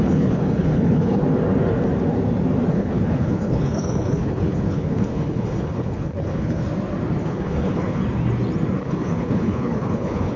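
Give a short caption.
Jet airliner in flight at a distance: a steady engine rumble that slowly fades as it moves away.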